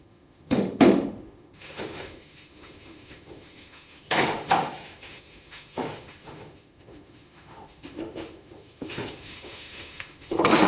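Irregular knocks and clatter of wooden strips, boards and tools being handled during carpentry work, with one longer, louder noise lasting under a second about ten and a half seconds in.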